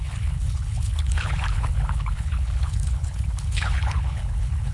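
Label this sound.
water lapping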